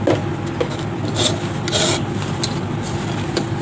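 A hand rubbing and tossing salted, cut raw vegetable strips in a bowl: a few short rustling scrapes, with a sharp click about a third of a second in.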